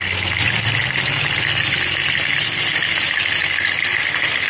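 Marinated rohu fish steaks frying in hot oil in a pan: a steady, dense crackling sizzle, the fish-frying stage of making macher jhol. It starts abruptly just after the beginning and cuts off sharply at the end.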